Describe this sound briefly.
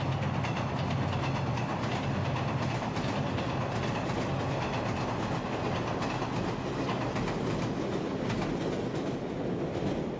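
JR East 115 series electric train running across a steel girder bridge: a heavy rumble from the bridge deck with the wheels clattering over rail joints.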